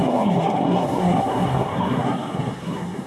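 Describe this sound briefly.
A road vehicle passing by.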